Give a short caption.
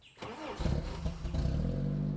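1987 Toyota 4Runner's 22RE four-cylinder engine, built to stage 2.5, heard through a header, resonator, high-flow catalytic converter and Thrush 40 series muffler on 2.5-inch pipe.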